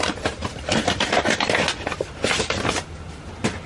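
Crinkling and crackling of mail packaging being handled: a quick run of crackles and clicks that stops about three seconds in, then one more click near the end.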